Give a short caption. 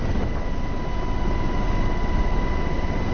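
Black Hawk helicopter heard from inside the cabin with the door open: a loud, steady drone of rotors and engines with rushing wind.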